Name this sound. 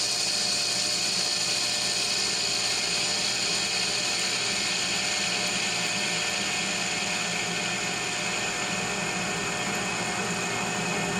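metal lathe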